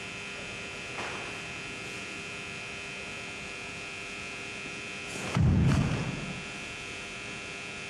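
Palm strikes from the opening of the Kanku-dai karate kata: a sharp slap about halfway through, with a second slap a moment later, each ringing briefly off the hall, over a steady hum.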